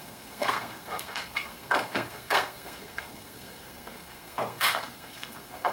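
Irregular sharp plastic clicks and snaps as the bottom access cover of an HP G62 laptop is pressed down and its clips snap into place.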